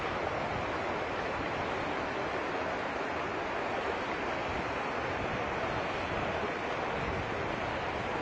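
Steady rushing of floodwater flowing across a flooded street.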